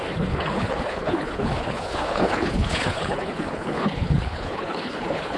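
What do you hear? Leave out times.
Wind gusting over the microphone while choppy lake waves splash around a canoe.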